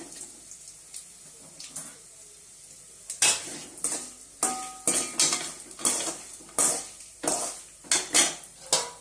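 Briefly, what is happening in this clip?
A steel spoon scrapes and clinks against an aluminium kadai while stirring whole spices as they roast, with the spices rattling in the pan.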